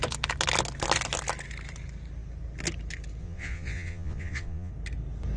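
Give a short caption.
Car tyre rolling over and crushing plastic objects (toy cars, cups, plates), with clusters of sharp cracking and snapping, four bursts in all, over the low running of the car's engine.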